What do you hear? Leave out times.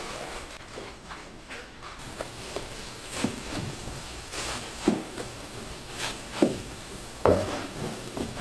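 Wet napa cabbage being handled and tossed by hand in a stainless steel sink: irregular crisp crunches and rustles of the leaves.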